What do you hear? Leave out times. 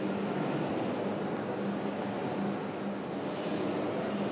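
Busy railway station concourse ambience: a steady wash of crowd hubbub and station noise under a constant low hum.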